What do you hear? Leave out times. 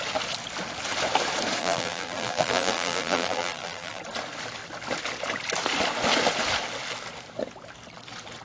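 A white tiger splashing in a round metal stock tank of water.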